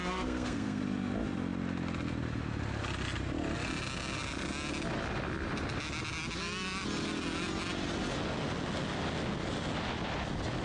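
Motocross bike engine running hard at racing speed, its pitch rising and falling again and again as the rider works the throttle and gears, heard close up from a helmet-mounted camera.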